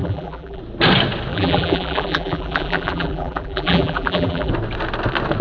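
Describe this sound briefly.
A van crashing and rolling onto its side, heard from inside a following car.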